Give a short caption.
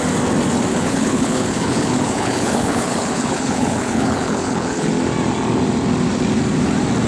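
Racing go-kart engines running in a steady, unbroken drone.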